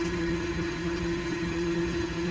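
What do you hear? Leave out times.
Electric blower running steadily with a constant hum, feeding air to a blacksmith's forge.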